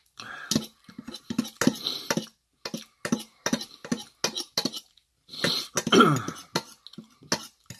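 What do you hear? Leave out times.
Close-miked eating: chewing and wet mouth clicks, with a metal fork clinking and scraping in a metal bowl.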